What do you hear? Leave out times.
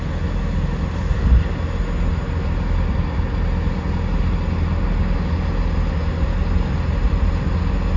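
Diesel multiple unit running with a steady low engine rumble and hum.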